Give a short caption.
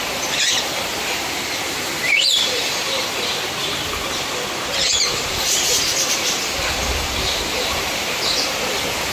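Mixed birds calling in dense forest.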